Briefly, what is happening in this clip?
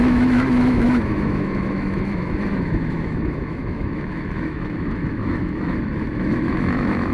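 Quad (ATV) engine running hard around a dirt track, heard up close from on board. Its revs keep rising and falling.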